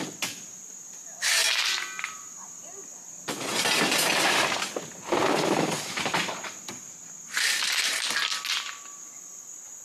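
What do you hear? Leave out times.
Loose rock clattering and scraping as it is raked and dumped out of a pickup truck's bed, in irregular bursts of rattling with short pauses between, a few strikes leaving a brief ring.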